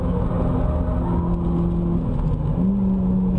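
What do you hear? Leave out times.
Renault Sport hatchback four-cylinder engines driven hard around a circuit, recorded by cameras on the car body.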